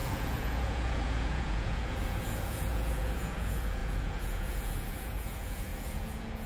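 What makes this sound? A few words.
train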